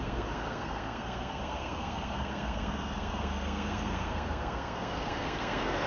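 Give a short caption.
Road traffic passing.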